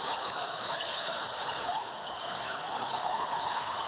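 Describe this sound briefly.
Youth basketball game sounds in a large indoor hall: a basketball dribbling, players' and spectators' voices calling out in the background, and a few short, high sneaker squeaks on the court.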